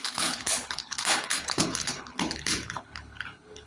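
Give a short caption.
Kinder Joy egg packaging handled by hand: the plastic foil wrapper and seal crinkling and being peeled or torn open, in four bursts with quieter pauses between.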